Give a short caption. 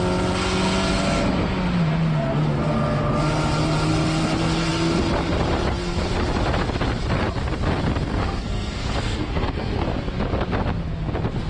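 Race car engine running hard under racing load, with road noise underneath.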